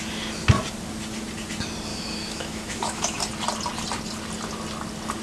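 Beer being poured from a glass bottle over ice into a glass, fizzing with small crackles and ticks, after a single sharp knock about half a second in. A steady low hum runs underneath.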